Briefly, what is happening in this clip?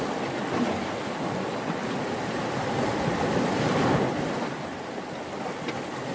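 Ocean surf: waves breaking and washing in.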